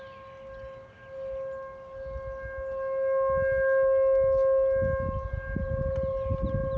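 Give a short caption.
Outdoor tornado warning siren sounding a steady, unwavering tone during a siren test.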